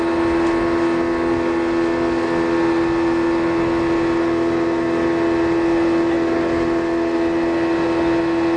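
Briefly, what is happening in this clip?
Speedboat engine running at a high, steady pitch over rushing water and spray.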